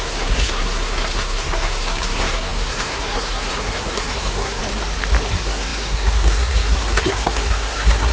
Sintra, gardens around Palácio da Pena - black swans
a couple of friendly black swans playing about and wailing
Sintra, Portugal, 28 September 2013, 13:34